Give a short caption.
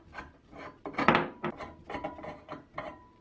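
Brass fittings being unscrewed from an old copper pressure sprayer: an adjustable wrench and metal parts clicking, knocking and scraping against each other and on a wooden workbench, with stretches of rubbing.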